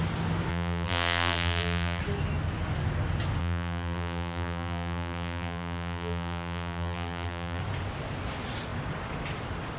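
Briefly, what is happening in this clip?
Indistinct background voices over a steady low rumble of ambient noise.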